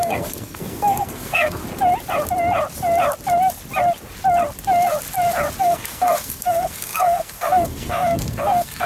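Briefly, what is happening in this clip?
Beagles baying on a rabbit's track.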